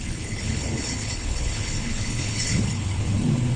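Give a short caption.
Gas welding torch flame hissing steadily while aluminium is welded with a hand-fed filler rod.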